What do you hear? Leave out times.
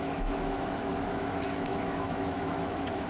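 Steady mechanical hum with several even tones.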